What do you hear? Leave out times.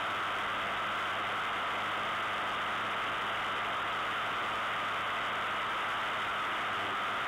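Small vehicle's motor running at a steady speed while riding, under loud road and wind rush; an even low drone with no change in pitch.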